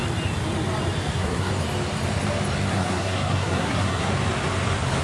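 A column of touring motorcycles riding past, their engines and exhausts blending into a steady, dense rumble.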